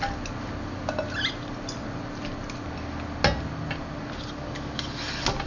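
Kitchen tongs clacking and scraping against a ceramic bowl as slices of blanched beef are pushed into a stainless steel tray. A sharp knock comes about three and a half seconds in and a few clicks near the end, over a steady low hum.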